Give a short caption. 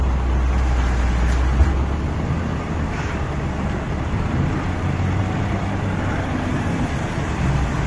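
Caterpillar 966 wheel loader's diesel engine running while the loader empties a bucket of earth into a truck bed and reverses away.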